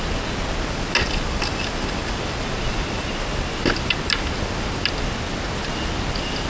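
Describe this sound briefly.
Practice swords striking round shields in sparring.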